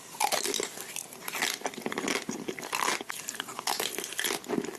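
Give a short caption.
Close-miked biting and chewing of chocolate-coated ice cream bars: the hard chocolate shell cracks and crunches in many quick sharp snaps between softer wet chewing.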